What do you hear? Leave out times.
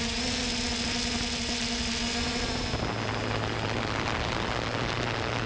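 3DR Solo quadcopter's motors and propellers, picked up by the GoPro it carries: a steady whine with several pitches.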